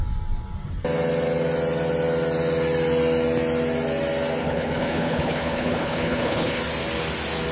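After a low rumble, a car engine comes in abruptly about a second in, running at a steady pitch under a constant hiss of floodwater and rain.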